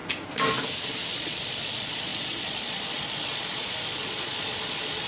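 A sharp click just under half a second in, then a steady high hiss of compressed air exhausting through the four-way valve's throttled exhaust speed control and muffler. The air cylinder of the pneumatic light lifter retracts slowly and lowers the arm.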